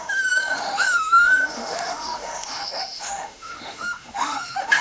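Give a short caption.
Alaskan Malamute puppies whining and squeaking, many short high-pitched cries overlapping one another.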